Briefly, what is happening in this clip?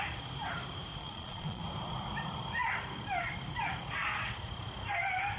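A pack of beagles baying at a distance while running a rabbit.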